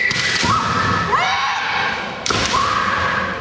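Women kendo fighters shouting kiai at each other: a run of long, high-pitched drawn-out cries from two voices, overlapping and rising at their starts. A single sharp knock comes near the end.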